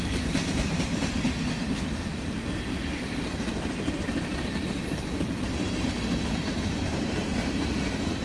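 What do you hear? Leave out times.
Freight cars of a mixed freight train rolling past close by.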